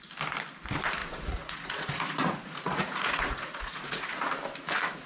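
A series of irregular light clicks and knocks, several a second and uneven in strength.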